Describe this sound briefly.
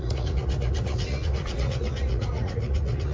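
Steady electrical hum with fast, even crackling from a microphone whose battery is running out.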